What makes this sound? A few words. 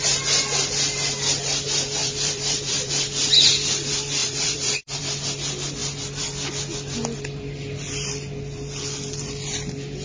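winnowing basket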